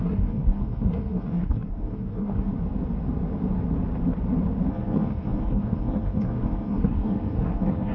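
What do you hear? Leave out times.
Wind buffeting the microphone of a bike-mounted action camera as a road cyclist rides fast in a bunch: a steady low rush.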